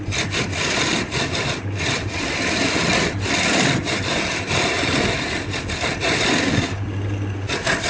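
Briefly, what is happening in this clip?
Steel turning chisel cutting into a large wooden blank spinning on a wood lathe: a continuous rough scraping of the cut.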